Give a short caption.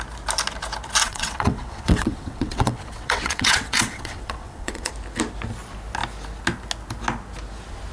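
Irregular sharp clicks, taps and a few duller knocks of small hard objects being handled.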